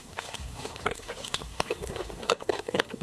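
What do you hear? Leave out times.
Close-miked crunching and chewing of crispy-coated fried chicken, a quick, uneven run of crackling bites, as the chicken is torn apart and eaten.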